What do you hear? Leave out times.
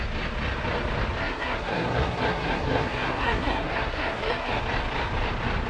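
Steady road traffic at an intersection.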